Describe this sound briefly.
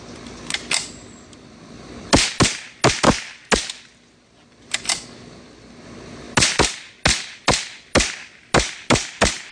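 Ruger 10/22 semi-automatic rifle firing Remington subsonic .22 LR rounds: sharp shots, first a few spaced singles.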